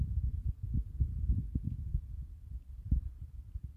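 Wind buffeting the microphone: an uneven low rumble with irregular thumps, loudest in the first half.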